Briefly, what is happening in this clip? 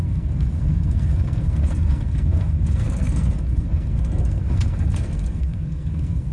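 Van driving on a gravel road, heard from inside the cab: a steady low rumble of engine and tyres on the loose surface, with a few faint ticks scattered through.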